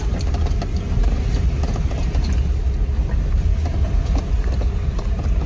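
Jeep Wrangler on a rough dirt trail, heard from inside the cab: a steady low rumble of engine and tyres with frequent small knocks and rattles.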